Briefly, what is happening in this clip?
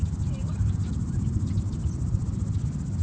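A steady high insect chorus of crickets runs throughout over a low steady rumble.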